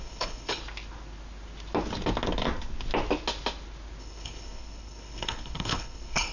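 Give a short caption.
Flexcut roughing knife cutting shavings from a block of basswood.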